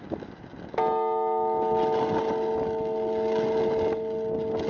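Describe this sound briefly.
Morecambe Bay Time & Tide Bell, a large cast bronze bell, being struck by hand with mallets: several light knocks with brief high pings.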